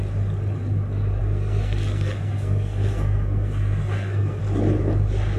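A steady low hum runs throughout, under soft, irregular rustling of cloth and mattress as the body is pressed and stretched during a Thai massage.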